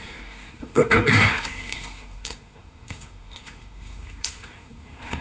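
Trading cards being handled on a table: a few light clicks and taps as cards are set down and sorted.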